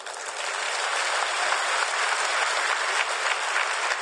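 Audience applauding, swelling over the first second and then holding steady.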